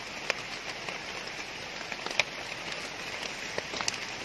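Steady hiss of light rain falling on forest leaves and leaf litter, with a few sharp ticks as a knife blade digs into the litter and soil.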